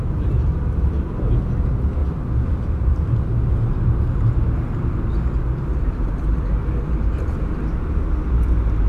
Kaunas, Lithuania, Liberty Avenue night
Laisvės Alėja (literally Liberty Boulevard or Liberty Avenue) is a prominent pedestrian street in the city of Kaunas. Night time, listening through open hostel window.
Kauno apskritis, Lietuva, 25 July 2022, ~23:00